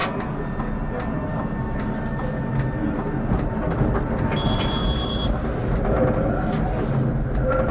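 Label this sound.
tram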